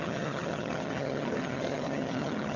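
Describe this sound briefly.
Racing ketinting longtail boat engines running at full throttle, a steady, loud drone with no let-up.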